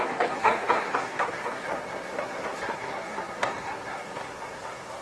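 A rhythmic mechanical clatter, several strokes a second, loudest at first and slowly fading.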